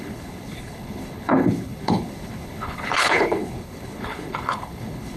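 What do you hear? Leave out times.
Metal engine parts knocking and clinking on a workbench as a connecting rod is handled and bearing shells are fitted.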